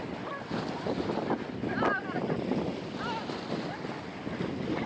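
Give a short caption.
Small sea waves lapping and splashing, with wind rumbling on the microphone and faint distant voices now and then.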